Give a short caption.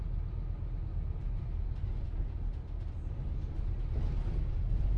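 Cabin sound of a Scania OmniCity single-deck bus on the move: the Scania 9-litre five-cylinder diesel running under a steady road rumble, its note shifting as the bus speeds up and slows, with a few short hisses along the way.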